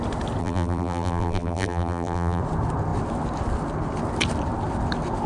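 A few light clicks as a lure's hook is worked out of a flounder's mouth by hand, over a steady low background rumble.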